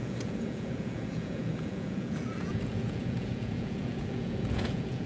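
Airliner cabin rumble during the takeoff roll: the engines and wheels on the runway make a steady, heavy low roar, with a sharp knock about four and a half seconds in.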